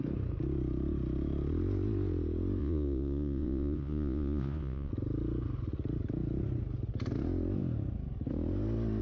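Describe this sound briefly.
Husqvarna FX 350 four-stroke dirt bike engine climbing a hill.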